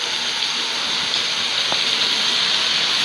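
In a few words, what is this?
model train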